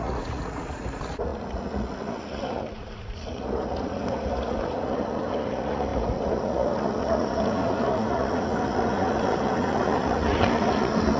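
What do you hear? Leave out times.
Whine of a 1/10-scale RC crawler's brushed 540 motor and geared drivetrain as it creeps along at low speed, with a faint steady motor whine over rustling tyre and ground noise.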